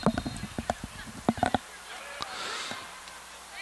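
A scatter of faint, sharp hand claps and high-five slaps in the first two seconds, then faint distant voices.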